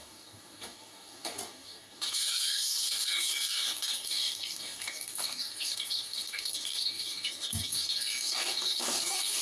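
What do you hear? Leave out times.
Cooking oil sizzling and crackling in a wok on a gas stove as it heats before frying.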